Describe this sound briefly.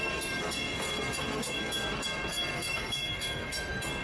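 Colebrookdale Railroad passenger train rolling along the track: steady wheel-on-rail noise with clickety-clack, and thin high squealing tones that come and go.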